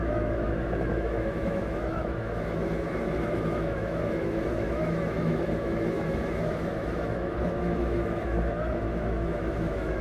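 Robotic lawn mower's electric motors running as it mows the lawn: a steady whine whose pitch wavers slightly, over a low hum.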